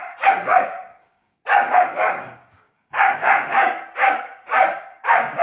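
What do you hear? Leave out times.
German Shepherd puppy barking: a rapid string of short, sharp barks in quick groups.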